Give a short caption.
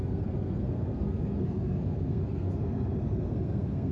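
Steady low rumble of an Embraer E190's GE CF34-10E turbofan engines and rushing air, heard from inside the passenger cabin during the climb after takeoff.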